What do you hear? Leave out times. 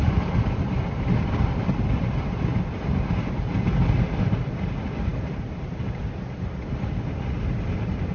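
Steady low rumble of a car driving on the highway, heard from inside the cabin, mixed with noise from strong wind.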